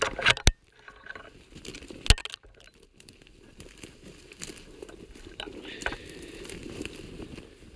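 Sharp knocks and clicks of the camera being handled, several in the first second and one loud one a little over two seconds in. Then a steady rustling crunch of movement through snow-covered brush.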